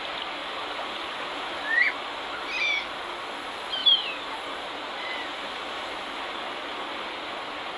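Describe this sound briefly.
Nature-ambience soundtrack of a phone benchmark's 3D forest scene: a steady rushing background.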